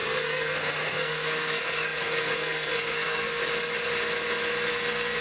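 Countertop blender motor running steadily with a constant hum, blending spaghetti and meatballs into a liquid.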